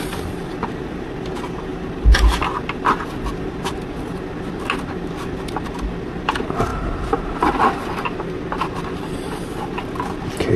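Hands handling and pressing a thin basswood skin sheet onto a wooden model-boat sponson: light rubbing of wood with scattered small taps and clicks, the loudest a dull thump about two seconds in.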